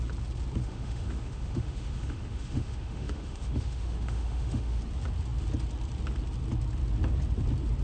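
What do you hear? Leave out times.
Inside a car driving on wet road in heavy rain: a steady low rumble of road and engine noise, with raindrops ticking irregularly on the windshield and roof.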